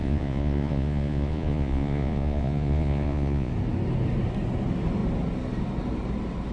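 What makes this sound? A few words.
helicopter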